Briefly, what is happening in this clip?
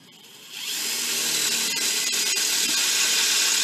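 Power drill boring a hole through a mounting plate.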